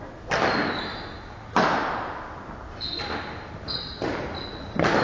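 Badminton rackets striking a shuttlecock in a rally, about six sharp hits at uneven intervals, each ringing out in the echo of a large sports hall.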